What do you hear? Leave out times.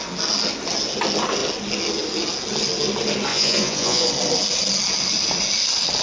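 Small electric motors of two model Smart cars on a Faller Car System road, whirring steadily as they drive along, with a couple of faint clicks.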